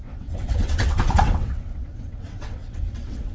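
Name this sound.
dog brushing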